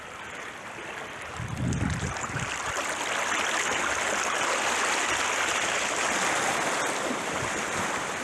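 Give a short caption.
Small sea waves washing over rocks and sand at the shoreline, the wash swelling and easing.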